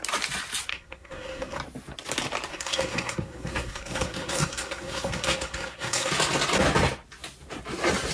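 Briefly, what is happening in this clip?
Clear plastic wrapping and zip-lock bags crinkling in irregular bursts as they are handled, with a few sharp clicks or knocks in between.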